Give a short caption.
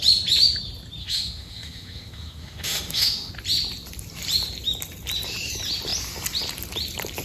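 Two cats lapping milk from a bowl: a steady patter of small wet tongue clicks.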